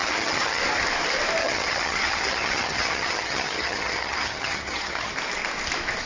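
Large crowd applauding, a steady even sound of many hands clapping.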